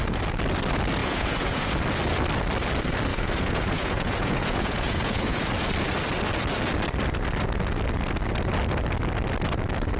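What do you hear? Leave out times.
Wind rushing over the microphone of a moving motorcycle, mixed with a steady high scraping hiss of metal dragged on the asphalt throwing sparks.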